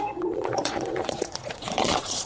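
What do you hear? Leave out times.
Plastic shrink wrap crinkling and tearing as a sealed box of trading cards is unwrapped.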